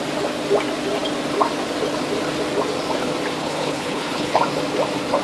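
Aquarium air stone bubbling, with short bubble pops scattered irregularly over a steady low hum.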